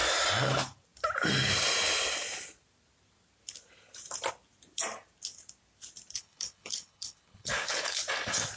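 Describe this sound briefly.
Small plastic parts handled close up.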